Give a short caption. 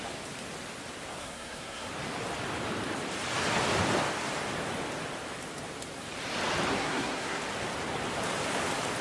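Ocean surf: waves breaking and washing onto the shore.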